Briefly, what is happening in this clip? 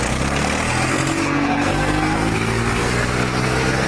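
Tractor diesel engines running hard under heavy pulling load as two tractors, a Swaraj 855 close by and a Preet 3549, strain against each other.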